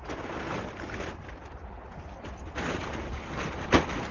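Heavy tent fabric rustling and crumpling as a Gazelle pop-up hub tent is folded down on a ground mat, in two spells of handling, with a single sharp knock just before the end.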